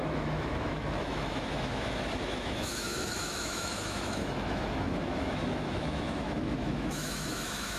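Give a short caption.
Electric multiple unit train running into an enclosed underground platform, a steady loud rumble of wheels and motors.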